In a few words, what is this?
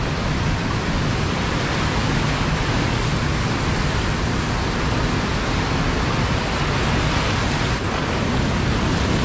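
river rapid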